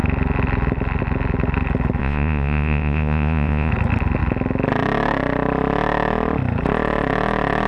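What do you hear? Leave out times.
Big-bore Suzuki DR-Z400S single-cylinder four-stroke dirt bike engine with a full Yoshimura off-road exhaust, running as it is ridden off road, its note changing with the throttle.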